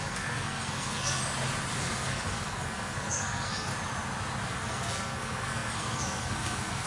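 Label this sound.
birds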